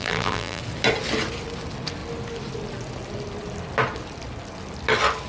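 Plastic spoon stirring a sardine and nopal stew in a glazed clay cazuela, scraping and tapping against the pot several times over a faint simmer.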